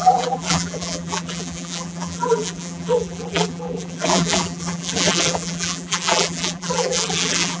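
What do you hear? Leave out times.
Knit fabric rustling and rubbing as a sewn piece is handled and turned right side out, in irregular swishes, over a steady low hum.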